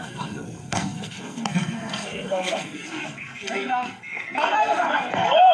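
Spectators' chatter around a volleyball rally, with two sharp smacks of a hand hitting the ball less than a second apart early on, and a loud shout from the crowd near the end.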